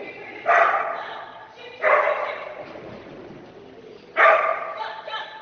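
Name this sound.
dog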